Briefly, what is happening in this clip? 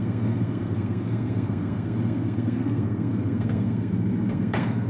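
Steady low mechanical hum, like a motor or ventilation fan running, with a few short sharp clicks scattered through it.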